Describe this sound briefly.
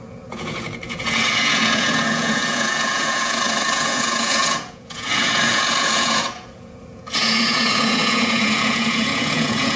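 Hand-held turning tool cutting the inside of a yew and mahogany bowl spinning on a wood lathe.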